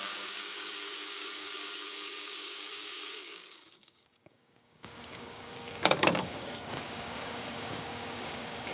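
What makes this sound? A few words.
power ratchet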